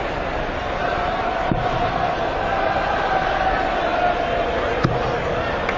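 Steel-tip darts striking a bristle dartboard: two sharp thuds about three seconds apart, over a steady arena crowd murmur.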